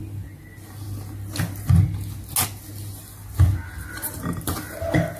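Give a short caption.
Hands kneading and pressing oiled dough in a glass bowl: a series of soft thumps and taps of dough and knuckles against the glass.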